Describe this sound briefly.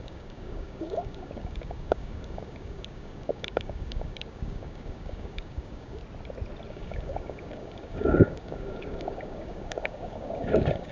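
Underwater sound on a shallow rocky reef: many scattered sharp clicks and crackles over a low hiss, with a few louder gurgling swells of moving water.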